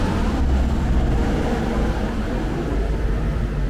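Wind gusting across the microphone: a steady rushing noise with an uneven low rumble.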